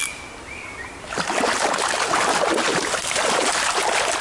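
Hooked wild brown trout splashing and thrashing at the surface of the shallows as it is played in to the bank, a burst of irregular splashes starting about a second in.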